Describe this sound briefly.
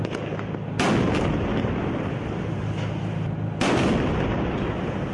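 Heavy gun blasts from direct-fire shelling of buildings, most likely tank rounds: six loud reports at uneven intervals, each trailing off in a rumble, over a steady low drone.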